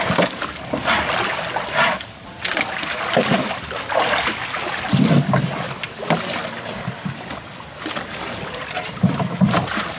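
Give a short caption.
Shallow lake water splashing around people moving at the edge of wooden boats, with scattered knocks and clatter of gear against the hulls.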